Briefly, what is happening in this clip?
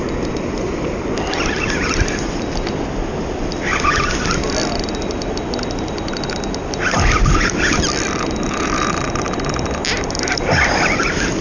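Spinning reel ticking rapidly while a hooked fish keeps running against the line, over a steady rush of river water.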